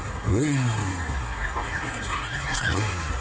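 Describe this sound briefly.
Motorcycle engine and wind noise while riding at traffic speed, steady.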